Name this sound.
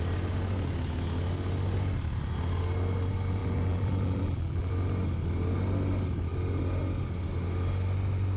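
vehicle engine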